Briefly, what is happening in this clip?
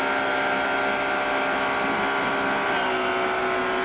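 Black & Decker PW1300TDW electric pressure washer (1300 W motor driving a three-piston axial pump) running under load with a steady whine, its jet spraying against rubber car floor mats.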